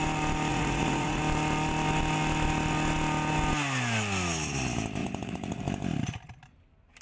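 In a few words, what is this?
brush cutter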